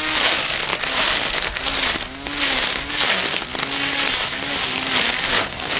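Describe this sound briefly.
Elecicopo 21V cordless trimmer's electric motor whining as its metal blade cuts tall grass.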